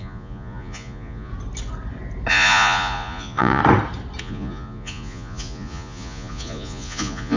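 A breathy exhale of about a second after a sip from a mug, followed by a sudden sharp knock, the loudest sound, about three and a half seconds in.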